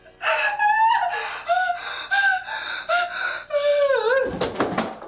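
A high-pitched voice crying out in short bursts that bend up and down in pitch, turning into a harsh rasping burst about four seconds in that cuts off suddenly just before the end.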